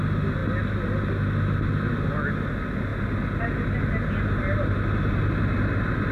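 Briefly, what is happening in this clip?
Steady low hum of idling diesel fire apparatus engines, continuous and even in level.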